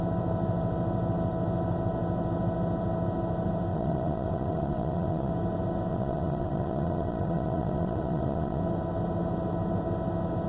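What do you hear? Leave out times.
Steady drone of a helicopter in flight: several constant whining tones over a low, fast-pulsing rumble.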